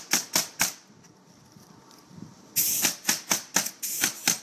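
Pneumatic coil roofing nailer firing nails in quick succession, about four a second, as it fastens a metal drip edge along the roof eave. There is a run of about five shots, then after a pause of about two seconds a longer run of about eight, the second run opening with a short hiss of air.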